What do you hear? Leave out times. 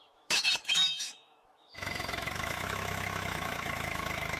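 Small electric motor of a homemade toy tractor running in short spells that cut off abruptly, with a falling whine in the first spell.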